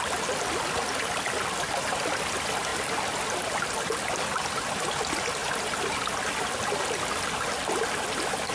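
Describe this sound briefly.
Small pondless waterfall running: water falling in a thin sheet down faux-rock steps and splashing into a stone bowl that overflows onto pebbles, a steady splashing trickle.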